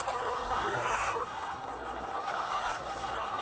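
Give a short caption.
A large flock of white laying hens clucking, many overlapping calls forming a steady chorus.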